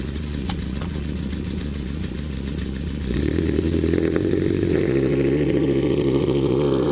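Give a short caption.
1978 Triumph Spitfire 1500's four-cylinder engine through its Monza exhaust.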